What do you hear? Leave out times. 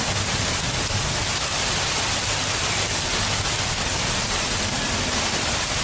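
Steady rain falling on a wet road, with motorbikes and cars passing through the water.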